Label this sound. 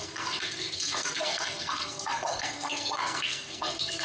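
running water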